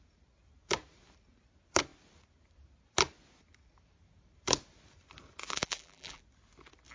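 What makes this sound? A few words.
slime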